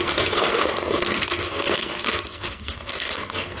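A torn-open foil-laminate collectible packet crinkling and crackling irregularly as it is handled.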